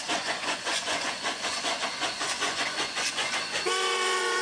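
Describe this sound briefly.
Double-headed K-37 and K-36 Mikado steam locomotives working hard, with rapid exhaust beats.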